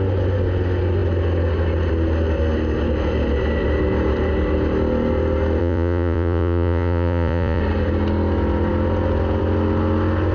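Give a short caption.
Race car engine running hard on an oval.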